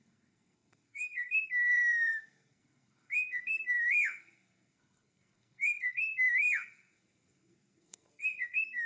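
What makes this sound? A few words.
parakeet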